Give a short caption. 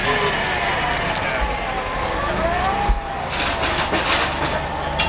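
Yale propane forklift's engine running as it drives with a loaded pallet.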